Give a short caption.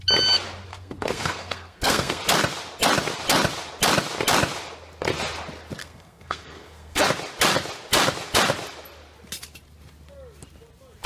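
Rapid pistol fire from a Production-division handgun: dozens of sharp shots in quick strings of two to six, with short pauses between strings as the shooter moves to new positions.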